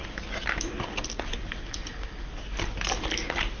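Playing-card-sized oracle cards being dealt onto a table: faint scattered slides, rustles and light taps of card stock as they are laid down.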